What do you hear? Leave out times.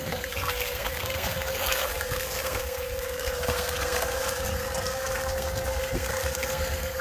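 Wake water trickling and churning behind the stern of a solar electric yacht running on its electric drive, with no engine noise, and a steady hum underneath.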